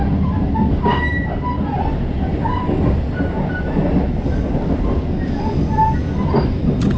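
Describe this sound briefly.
KA Serayu passenger train running along the track: a steady rumble of wheels on rail, with scattered short clicks and brief squeaks from the running gear and coach.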